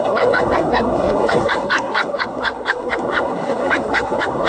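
Skateboard wheels rolling on pavement, with a rapid series of short, high, rising chirps over the rolling.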